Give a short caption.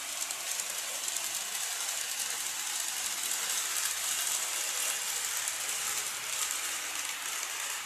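KATO 381 series model train running along the track: a steady rolling rattle of small wheels clicking over the rail joints.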